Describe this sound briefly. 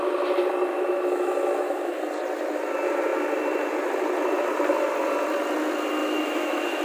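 JCB 3DX backhoe loader's diesel engine running steadily, heard up close.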